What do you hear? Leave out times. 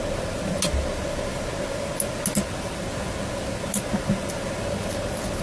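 A few light clicks of tweezers on small metal model parts.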